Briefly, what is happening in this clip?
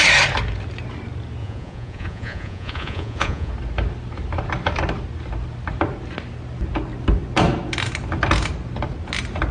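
Power driver running in short bursts, driving the screws that hold the new gear assembly in a chain-drive garage door opener, between scattered clicks and taps of metal parts being handled.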